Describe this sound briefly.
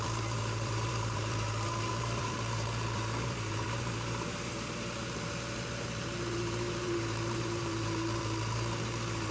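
JCB 3DX backhoe loader's diesel engine running steadily while the backhoe digs and lifts sand, the engine note rising and falling slightly with the working load.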